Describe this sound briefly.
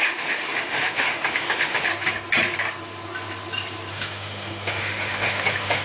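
Wire whisk beating eggs and cream in a plastic bowl.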